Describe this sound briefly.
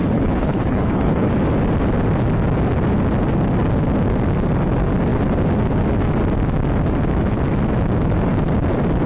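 Steady, loud, distorted rush of an RC model plane's motor and propeller mixed with wind, picked up by the plane's onboard camera microphone in flight.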